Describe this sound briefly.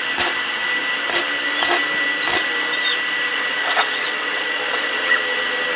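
Stick welder tack-welding a steel bracket onto a motor stator: about a dozen short, sharp bursts as the electrode strikes and arcs, scattered irregularly. A steady high whine underneath.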